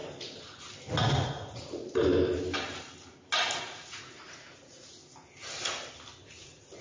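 Eating sounds of rice and vegetables being eaten by hand from steel plates: about four short bursts of hand-mixing, chewing and steel dishes knocking, with quiet between.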